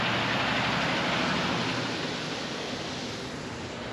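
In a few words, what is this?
truck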